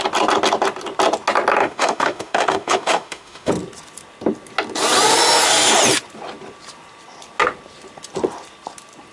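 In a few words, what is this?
drill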